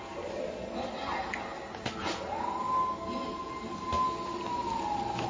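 A thin high tone that glides up, holds for about three seconds and then slides down, with a few short clicks and taps around it.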